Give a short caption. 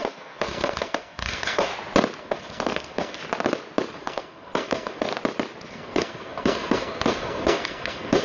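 Professional aerial fireworks display.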